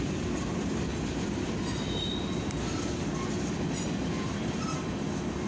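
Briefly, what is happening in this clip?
Freight train of tank cars and covered hoppers rolling past, a steady rumble of steel wheels on rail.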